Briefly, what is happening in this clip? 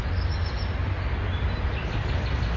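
Outdoor lineside ambience between trains.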